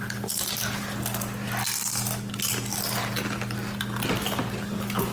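Tortilla chips crunching and a chip bag crinkling in a few short, crackly bursts, over a steady low electrical hum.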